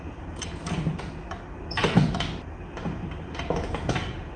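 Irregular knocks and thumps of a bullfrog and its live prey moving and lunging in a glass tank, the loudest about two seconds in, over a low steady hum.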